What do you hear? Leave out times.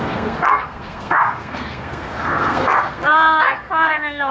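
Dogs barking in repeated short barks spread through the whole stretch.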